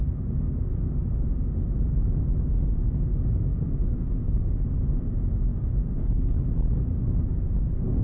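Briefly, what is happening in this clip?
Steady low road and engine rumble of a car cruising at expressway speed on a concrete road surface, heard from inside the cabin.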